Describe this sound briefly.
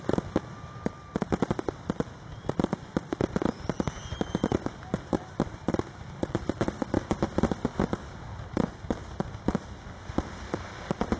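Fireworks finale.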